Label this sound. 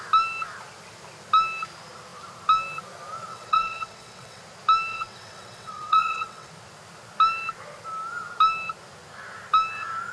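beep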